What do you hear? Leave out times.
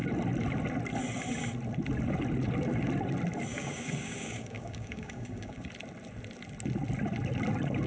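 Scuba diver breathing through a regulator underwater.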